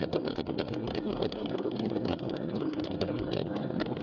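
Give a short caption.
Steady rush of wind and road noise while riding a road bicycle, with frequent small clicks and rattles throughout.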